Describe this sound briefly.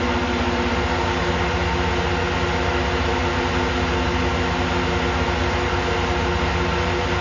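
Tormach PCNC 1100 CNC milling machine running, its spindle driving a small end mill through a plate under flood coolant: a loud, steady machine drone with several held tones. The tones shift slightly in pitch a few times.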